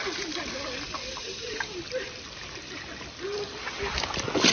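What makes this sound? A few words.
garden hose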